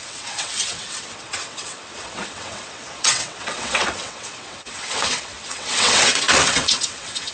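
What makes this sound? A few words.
clinks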